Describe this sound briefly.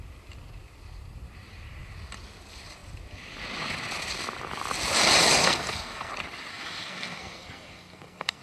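Alpine skis carving a turn on packed snow.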